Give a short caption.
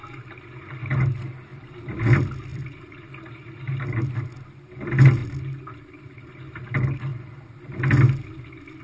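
Quad sculling shell under way at a steady stroke rate.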